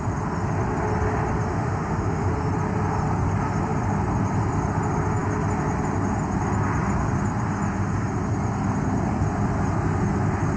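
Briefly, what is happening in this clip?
Insects trilling steadily over a low, steady hum.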